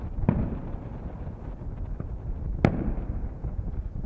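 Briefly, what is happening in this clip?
Aerial firework shells bursting.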